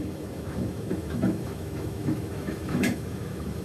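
Soft knocks and clicks of kitchen handling at the stove, with one sharp click about three seconds in, over a faint steady hum.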